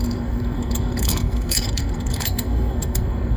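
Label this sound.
locking pliers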